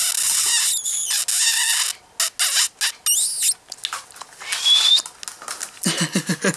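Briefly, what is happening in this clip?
Six-week-old puppies' paws scampering and pattering over a hard floor and a paper pad, in uneven scuffling bursts.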